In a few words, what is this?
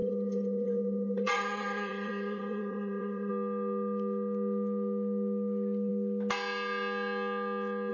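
bell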